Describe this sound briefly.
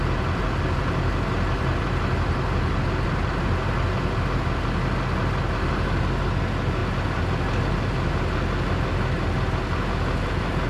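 Duramax V8 turbo-diesel of a 2007 Silverado 3500 pickup idling steadily with a deep, even rumble.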